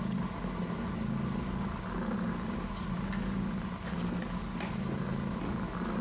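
Young domestic tomcat purring while being stroked, the low purr coming in pulses of about a second with short breaks between them.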